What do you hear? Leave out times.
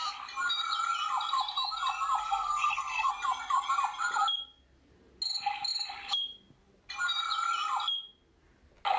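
Recorded nature sounds played through a small clock speaker, with no deep bass, switched track to track from the buttons.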